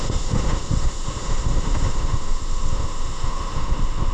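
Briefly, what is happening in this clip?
Motorcycle being ridden: a steady, fluttering low rumble of engine and wind on the microphone, with a faint steady whine over it.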